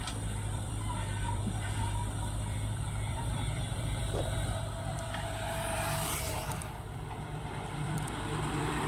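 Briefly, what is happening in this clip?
Diesel engines of heavy multi-axle trucks and a JCB 3DX backhoe loader running steadily as the trucks pass slowly.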